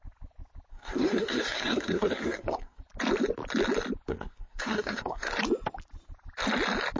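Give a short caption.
Comic slurping and gurgling of the Tombliboos noisily drinking Pinky Ponk juice from their cups, in about five bursts, with a soft, quick, even low pulse underneath.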